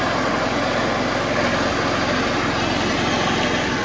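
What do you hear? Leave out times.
Single-cylinder petrol engine of a Stiga Park ride-on mower running.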